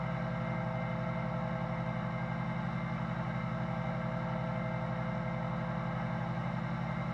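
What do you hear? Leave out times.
Vintage Delta shaper running with its dust extraction on: a steady motor hum, spinning free with no wood being cut.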